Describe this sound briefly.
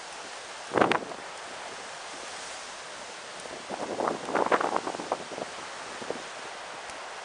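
Wind blowing steadily across the microphone, with clothing rustling as layers are pulled off.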